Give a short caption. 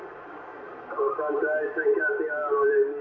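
A distant station's voice received over a CB radio on 27.625 MHz, thin and narrow with no bass or treble, over a steady hiss of band noise.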